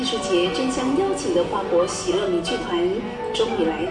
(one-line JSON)
{"title": "Ecological District Station - Couple quarrel shout", "date": "2012-02-25 18:33:00", "description": "Couple quarrel shout, in the MRT platform, Sony ECM-MS907, Sony Hi-MD MZ-RH1", "latitude": "22.68", "longitude": "120.31", "altitude": "19", "timezone": "Asia/Taipei"}